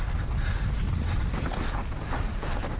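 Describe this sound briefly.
Downhill mountain bike descending fast on dry, rocky dirt: a steady rumble of wind buffeting the action camera's microphone, with frequent rattles and knocks from the bike and its tyres over the rough ground.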